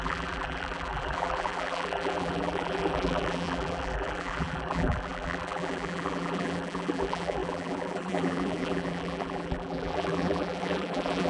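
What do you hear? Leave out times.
Rushing whitewater of a river rapid churning around a kayak.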